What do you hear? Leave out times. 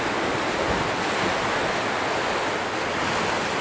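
Ocean surf: waves breaking and washing up the shore in repeated swells.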